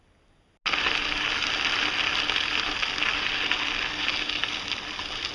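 A loud, steady rushing and crackling noise starts suddenly about half a second in and cuts off abruptly just before the end, after near silence.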